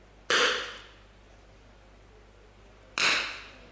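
Two .22 smallbore target rifle shots, about two and a half seconds apart, each a sharp crack with a short reverberant tail.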